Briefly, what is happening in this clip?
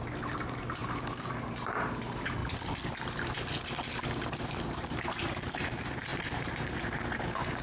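Egg frying in oil in a hot pan.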